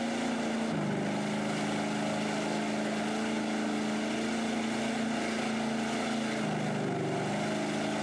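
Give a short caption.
Lifted square-body pickup on tractor tires running wide open through a mud bog pit, its engine held at high revs while the tires churn and fling mud.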